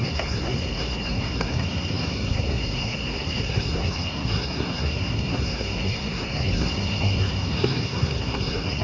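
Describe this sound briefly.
Night insect chorus: crickets trilling steadily at two high pitches.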